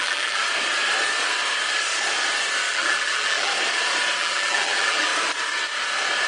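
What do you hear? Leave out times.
Steady hissing machine noise of a factory hall.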